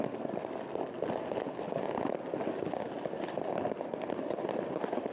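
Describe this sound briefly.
Many fireworks going off at once.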